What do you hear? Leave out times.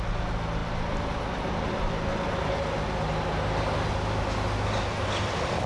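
Diesel engine of a long-hood semi truck with tall straight stacks, pulling a loaded flatbed trailer past at low speed: a loud, steady, deep engine drone.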